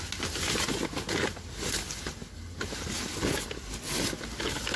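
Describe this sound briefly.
Plastic bin bags and clothes rustling and crinkling as gloved hands rummage through a full garbage container.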